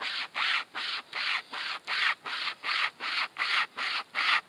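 Survival wire saw pulled back and forth through a tree trunk, one scratchy rasp per stroke at a steady pace of about three strokes a second.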